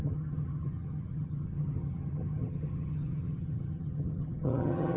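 BNSF diesel freight locomotives approaching with a steady low engine rumble; about four and a half seconds in, the lead locomotive's multi-chime air horn starts and holds one steady chord.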